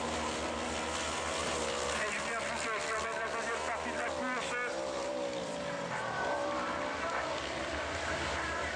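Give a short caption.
Several autocross race cars racing together on a dirt circuit, their engines revving up and down as they accelerate, brake and shift, with the pitch rising and falling over and over.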